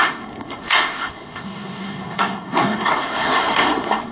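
Plastic Blu-ray case being handled: two sharp clicks about a second apart, then a softer click and a stretch of rustling packaging with a light knock.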